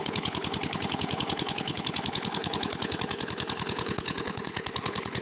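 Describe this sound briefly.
Small single-cylinder diesel water-pump engine (8 hp) running steadily under load, its exhaust beating in a fast, even stream of pops while it pumps water.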